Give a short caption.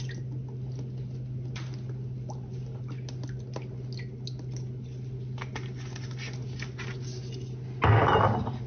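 Sauce bottles handled over a ceramic bowl.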